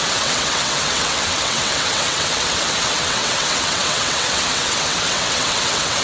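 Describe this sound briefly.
Waterfall with several streams pouring down a rock face into pools: a steady, bright rush of falling water that does not change.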